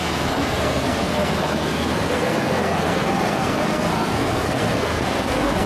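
Heavy rain falling steadily, an even, unbroken noise.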